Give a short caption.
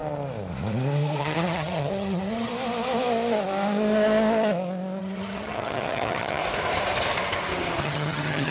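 Rally cars on a special stage at racing speed, engines revving hard. The pitch climbs through the gears and drops sharply on the downshifts, over and over.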